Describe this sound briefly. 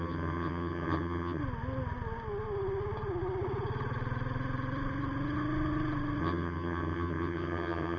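Sigma 250cc motorcycle engine running at low speed, its revs rising and falling with the throttle.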